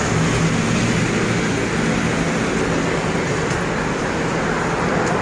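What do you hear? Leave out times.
Steady road traffic noise from cars and motorcycles on a busy multi-lane city road.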